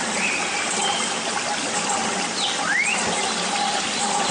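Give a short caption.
A thin stream of water trickling from a small plastic tube onto muddy toy vehicles and wet sand, with a steady hum underneath and a few short rising chirps.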